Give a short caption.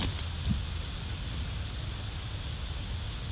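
Bald eagle landing on its stick nest.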